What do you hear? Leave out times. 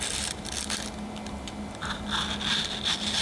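Kitchen knife slicing through fresh strawberries and knocking on a wooden cutting board, in several short runs of quick cuts.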